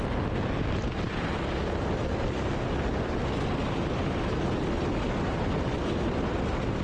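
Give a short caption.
Racing kart engine running hard on track, its pitch wavering up and down, under a constant rush of wind and road noise on the onboard microphone.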